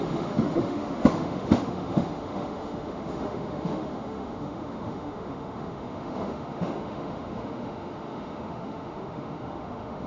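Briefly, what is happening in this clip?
A ScotRail electric multiple unit rolling slowly through the station throat, its wheels clicking sharply and irregularly over rail joints and points.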